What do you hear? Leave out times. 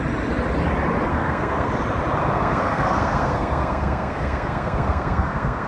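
Strong wind buffeting the phone's microphone.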